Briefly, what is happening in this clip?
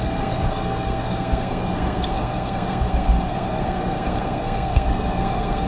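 Air-driven sponge filters in an aquarium bubbling steadily, air bubbles trickling and breaking the water surface from their lift tubes, with a steady hum underneath.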